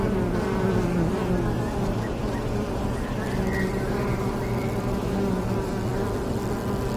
Beselich, Deutschland - bee hive
Beselich, Niedertiefenbach, Ton, former clay pit, bee hive
(Sony PCM D50)